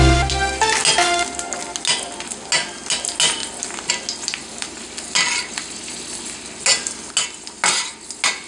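Cumin seeds and dried red chillies sizzling in hot oil and ghee in a stainless steel pan, the tempering step, fried until the chillies change colour. A spatula stirs and scrapes against the pan in sharp, irregular strokes.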